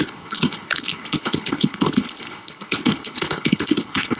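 Typing on a computer keyboard: an uneven run of key clicks, several a second.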